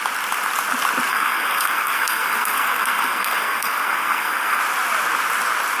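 Audience applauding in a large hall, a dense patter of clapping with a few sharper claps standing out, easing off near the end.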